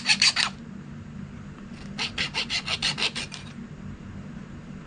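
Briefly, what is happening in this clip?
Junior hacksaw blade sawing through a fitness band's rubber strap.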